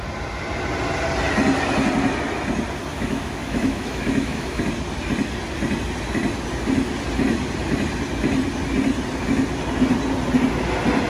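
Train wheels clattering rhythmically over rail joints, roughly two clacks a second, growing louder about one and a half seconds in and running on steadily over a low rumble.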